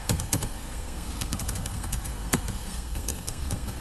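Computer keyboard being typed on, faint, irregularly spaced keystrokes as a word is entered.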